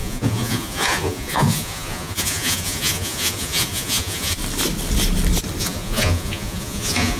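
Clicks and knocks of angle grinder parts being handled on a wooden workbench: two sharp knocks just over half a second in, then a run of lighter, irregular clicks and taps as a screwdriver works on the plastic switch housing.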